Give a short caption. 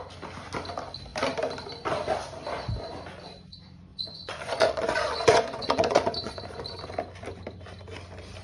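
A Shih Tzu puppy playing with a plastic bottle and toys on a hard floor: irregular crinkling, clattering and scrabbling in uneven bursts, with short quieter gaps between them.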